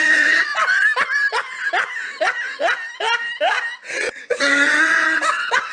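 A person laughing loudly: a long opening cry, then a run of short 'ha' bursts about three a second, and another long held cry near the end.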